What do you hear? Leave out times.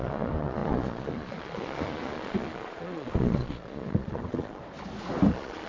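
Kayak paddle strokes splashing in lake water, with wind buffeting the microphone.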